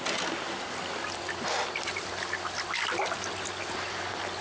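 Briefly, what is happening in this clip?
Rustling and knocking of gear and a canoe being boarded in the dark, with water trickling.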